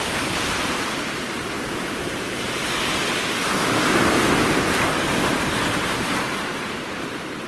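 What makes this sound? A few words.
surf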